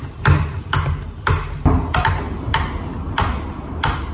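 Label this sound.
screwdriver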